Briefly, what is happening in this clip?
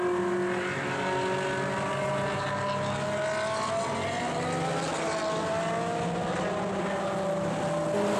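Several Ferrari engines running hard on a race circuit.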